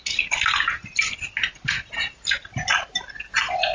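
Fingers working watery pakhala rice in a steel pot: faint, irregular wet squishes and drips with light clicks, mixed with chewing.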